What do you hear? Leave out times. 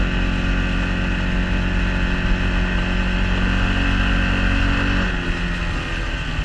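Arctic Cat 454 ATV's single-cylinder four-stroke engine running under throttle while riding.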